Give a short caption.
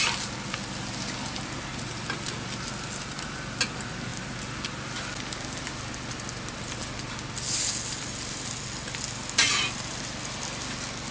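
Eggs, buns and pork jerky sizzling steadily on a flat steel griddle, with sharp scrapes and clicks of a metal spatula on the griddle a few times.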